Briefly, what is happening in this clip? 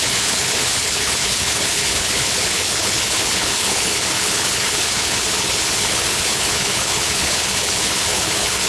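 Chicken pieces sizzling in a stainless steel frying pan: a steady, dense hiss.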